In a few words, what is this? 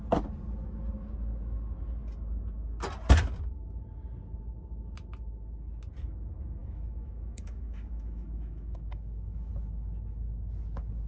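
train coach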